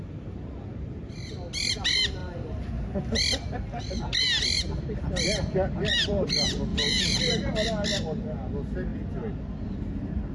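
Parakeets squawking: a run of harsh, loud calls that each rise and fall in pitch, coming in quick clusters, then a short pause and another burst of calls near the end.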